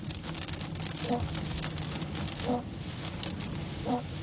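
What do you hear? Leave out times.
Heavy rain pelting the car's roof and windshield in a dense patter, heard from inside the cabin.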